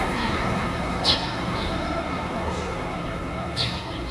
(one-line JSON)
{"title": "Wenchang Rd., Taitung City - Birds singing", "date": "2014-09-08 06:40:00", "description": "Birds singing, Traffic Sound, Morning streets\nZoom H2n MS+XY", "latitude": "22.79", "longitude": "121.13", "altitude": "44", "timezone": "Asia/Taipei"}